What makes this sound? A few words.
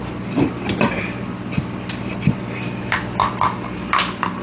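pot lid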